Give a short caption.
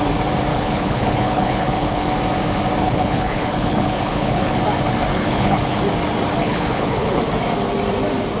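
Three-layer air bubble film making machine running.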